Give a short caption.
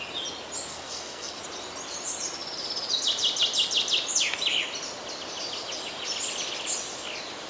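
Forest songbirds singing and calling: many short chirps and whistles all through.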